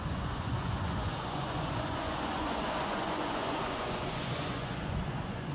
Soundscapes > Urban
Bus driving by recorded on an iPhone in an urban area.Bus driving by recorded on an iPhone in an urban area.
transport, bus